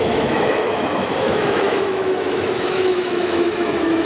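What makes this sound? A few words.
train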